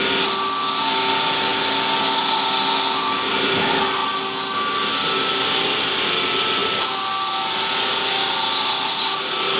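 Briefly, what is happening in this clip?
Hydraulic power unit of a 1999 Strippit LVD 165-ton CNC press brake running with a steady hum and whine.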